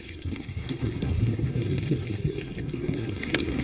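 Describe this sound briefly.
Scuba diver's breathing through the regulator, heard underwater through the camera housing: a muffled low rumble of bubbles that swells and ebbs.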